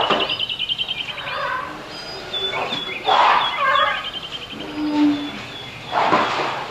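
Wild birds calling: a fast rattling trill, heard twice, among other short whistled notes. Three short noisy bursts break in, the loudest about halfway through.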